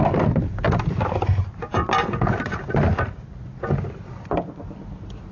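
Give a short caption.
Hands handling the plastic locking ring of a VW Golf Mk4's in-tank fuel pump.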